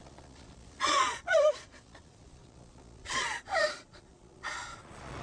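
A woman sobbing: short gasping cries with a wavering, falling pitch, two together about a second in, two more about three and a half seconds in, and a shorter one near the end.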